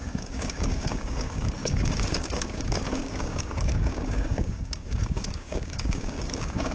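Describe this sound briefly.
Wind buffeting the microphone on a fast mountain-bike descent, with a steady low rumble of tyres on a dirt trail and frequent knocks and rattles from the bike over bumps.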